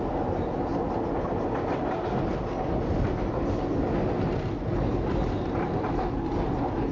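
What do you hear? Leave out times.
SEPTA Market-Frankford Line elevated subway train running steadily along the track, heard from inside the front car.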